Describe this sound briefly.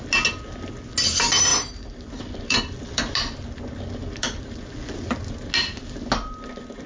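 Steamed potatoes being mashed with butter in a copper saucepan with a metal potato masher: repeated sharp knocks of metal against the pan, a few ringing briefly.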